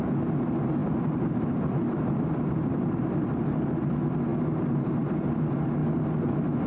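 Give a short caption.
Steady cabin noise inside a Boeing 767-300 in flight: a constant roar of engine and airflow noise, strongest in the low range, unchanging throughout.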